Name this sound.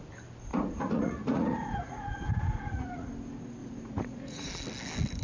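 animal call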